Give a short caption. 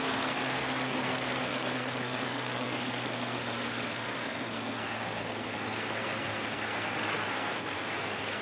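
Motorcycle engine running while the bike is ridden, under heavy wind rush on the microphone. The engine note climbs slowly as the bike pulls along.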